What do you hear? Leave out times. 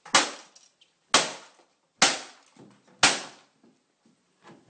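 A wooden cane smashing into a plastic printer casing.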